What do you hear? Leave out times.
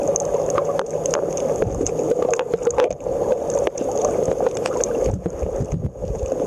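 Underwater ambience picked up by a camera held underwater: a steady muffled rush of water with many scattered crackling clicks.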